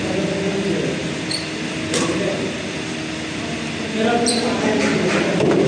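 Badminton shoes squeaking briefly on the court floor three times, over a murmur of voices in a large hall, with one sharp thump near the end.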